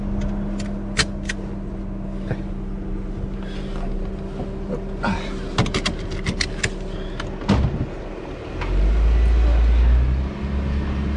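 2015 Jeep Wrangler Rubicon running at low speed on a rough dirt trail, with a steady low engine hum and scattered clicks and knocks from the body and gear over bumps. A heavier low rumble swells for a second or so near the end.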